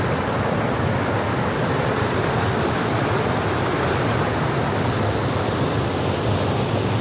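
Creek water rushing and splashing steadily as it pours over a smooth rock slab into a pool, close to the microphone.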